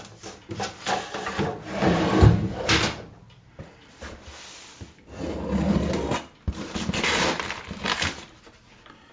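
Cardboard shipping box being handled: irregular rubbing and scraping with a few sharp knocks.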